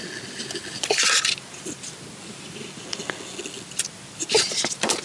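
Paper handling at a craft table: a Sharpie marker stroking along the edge of a cardstock page, and the page scraping and rustling as it is turned on the mat, in a few short scratchy bursts with a cluster of light ticks near the end.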